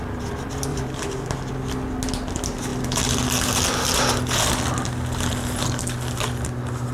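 A small clear plastic hardware bag crinkling and rustling in the hands, loudest about two and a half to four and a half seconds in, over a steady low hum.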